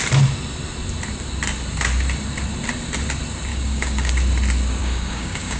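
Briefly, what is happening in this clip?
A 3x3 speedcube (Angstrom Valk 3 Elite M) being turned by hand: scattered quick clicks of its layers snapping over a steady hiss.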